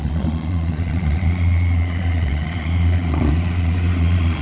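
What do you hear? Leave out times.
Holden LJ Torana's engine rumbling low and steady as the car drives slowly in.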